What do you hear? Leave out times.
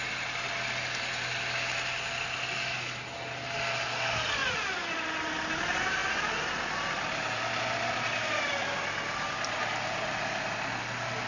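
Land Rover Defender engine revving up and down under load as the truck is driven through deep mud.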